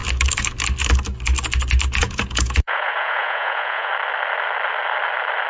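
Rapid, irregular clicking and tapping over a low rumble, stopping suddenly about two and a half seconds in. A steady, even hiss follows.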